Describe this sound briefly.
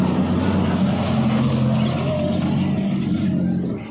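A vehicle engine running steadily.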